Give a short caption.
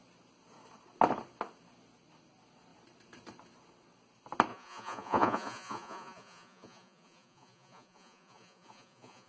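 A paintbrush brushing latex paint onto bare wood, heard as faint scratchy strokes with small ticks.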